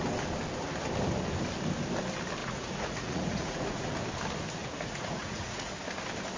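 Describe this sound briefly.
Steady rain falling with thunder.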